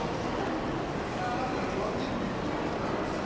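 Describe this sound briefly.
Crowd of people walking and talking, their voices blending into a steady, loud hubbub with no single voice standing out.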